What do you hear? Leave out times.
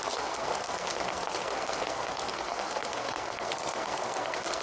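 Rain falling steadily in a forest: an even patter with scattered, irregular sharp drip ticks.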